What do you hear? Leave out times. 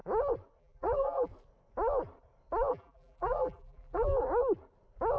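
Blood-trailing hound baying at a wounded buck held at bay, heard at very close range.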